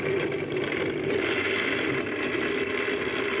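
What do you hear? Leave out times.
Electric blender running under load, chopping chunks of pineapple, carrot, beetroot and ginger into a pulp for juice.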